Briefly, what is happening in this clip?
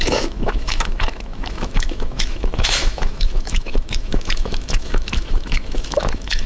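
A person biting and chewing pieces of braised fish held to the mouth, with wet crunching and many short, irregular clicks and crackles, heard close up on a clip-on microphone.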